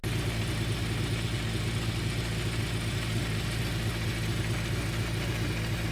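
Radical SR8's Hayabusa-based 2.7-litre V8 idling steadily.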